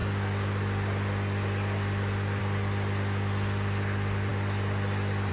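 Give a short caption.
Steady low electrical hum of aquarium filtration pumps, with a soft even hiss above it.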